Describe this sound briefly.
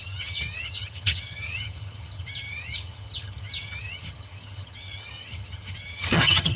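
Jungle birds chirping, a steady run of short, curving chirps over a quiet background.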